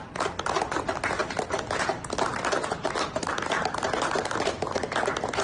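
A group of people clapping their hands: a dense, irregular patter of claps that starts suddenly just after a brief silence and keeps up at an even level.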